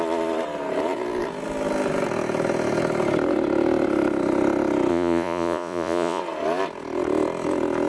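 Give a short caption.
Yamaha dirt bike engine running and revving up and down while riding.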